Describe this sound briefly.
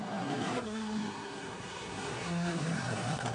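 Renault 5 Alpine rally car's four-cylinder engine revving hard as it accelerates through the gears. The note climbs in pitch and drops back at each gear change, over a few separate passes.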